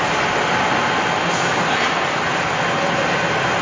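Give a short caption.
Steady mechanical din of a car assembly plant, with machinery and conveyors running and a few faint clanks.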